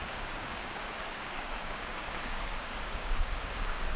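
Small stream running: a steady rush of water that grows a little louder near the end.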